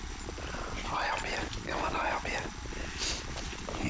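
A person whispering: a few short, soft, breathy phrases with no full voice.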